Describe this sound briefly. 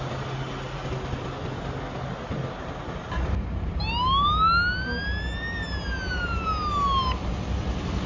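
Heavy truck diesel engines rumbling low and steady.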